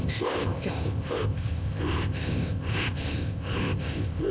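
A pet monkey breathing and snuffling faintly close to the microphone, with a few short, soft squeaks, over a low steady hum.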